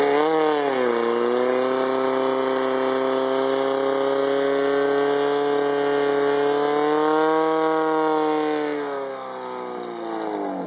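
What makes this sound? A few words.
fire pump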